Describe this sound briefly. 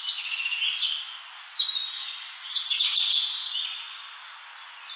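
Roosting bats squeaking: faint, high-pitched chirps in irregular clusters.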